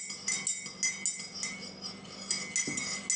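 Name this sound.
spoon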